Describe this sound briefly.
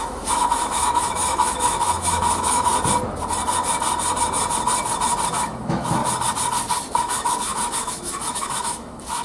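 An engine valve being lapped into its seat in a Triumph Spitfire cast-iron cylinder head with fine grinding paste, the lapping stick spun back and forth between the palms.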